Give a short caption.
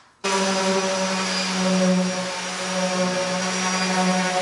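Pneumatic brad nailer firing a quick series of sharp shots as brad nails are driven into a plywood cabinet back.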